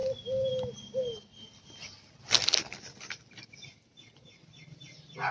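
Clear cellophane treat bags rustling and crinkling as they are handled, with one louder crinkle a little under two and a half seconds in.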